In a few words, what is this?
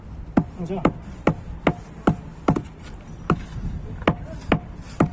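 hammer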